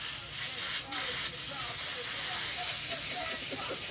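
Handheld steamer jetting pressurised steam onto a sneaker: a loud, steady hiss that dips briefly about a second in, then carries on.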